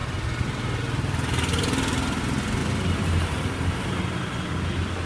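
Hot oil sizzling around undampori fritters deep-frying in a large iron kadai, over a steady low rumble. The sizzle brightens briefly about one and a half seconds in.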